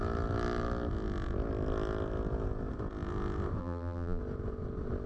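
Small motorcycle engine running at cruising speed, its pitch rising slightly, dipping and recovering about one and a half seconds in, then holding steady, with heavy wind rumble on the microphone.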